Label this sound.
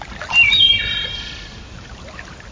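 songbird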